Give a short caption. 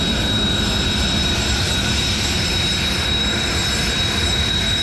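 Jet trainer's turbofan engines running steadily.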